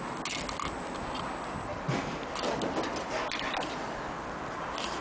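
A few sharp, irregular metallic clicks and some light rustling as an antique French brass clock movement and its hinged bezel are handled on bubble wrap.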